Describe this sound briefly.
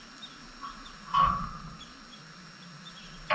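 Canaries moving about a wire cage.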